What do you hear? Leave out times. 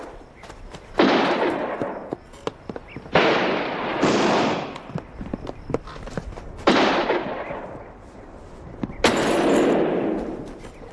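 Gunshots in a shootout, about twenty over the stretch at uneven spacing, sometimes two or three in quick succession. Each is a sharp crack with a long echoing tail.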